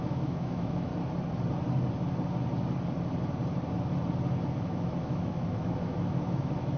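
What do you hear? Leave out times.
Steady hum of a car driving at highway speed: engine drone and tyre noise on the road, unchanging throughout.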